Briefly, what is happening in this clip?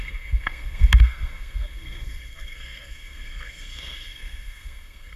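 Skis scraping and chattering over packed snow on a downhill run, with a dense string of low thuds and knocks as the skis ride over bumps.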